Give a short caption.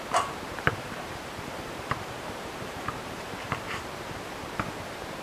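A basketball bouncing on asphalt: a handful of short, irregularly spaced thuds over a steady background hiss.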